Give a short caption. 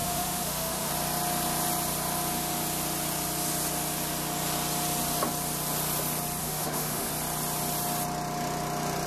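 Gravity-feed air spray gun hissing as it sprays a coating, over the steady hum of a running motor. The hiss shifts a couple of times along the way.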